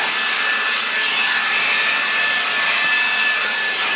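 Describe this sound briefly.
Leaf blower running steadily through the van's interior, blowing out dust and debris, with a constant high whine over the rush of air.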